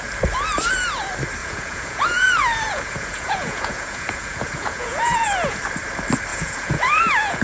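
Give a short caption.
Newborn kittens mewing.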